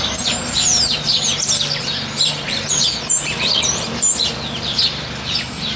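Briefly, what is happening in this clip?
A songbird singing.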